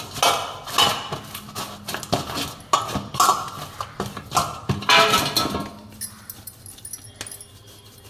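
Dough being kneaded by hand in a stainless steel bowl: rhythmic knocks and scrapes of the bowl with the clink of bangles on each push, about two strokes a second, dying away about five and a half seconds in.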